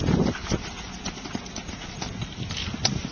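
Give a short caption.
Hoofbeats of a horse cantering on sand arena footing and jumping a fence.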